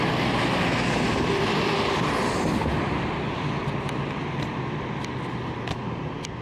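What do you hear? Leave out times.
Road traffic: a motor vehicle passing close by.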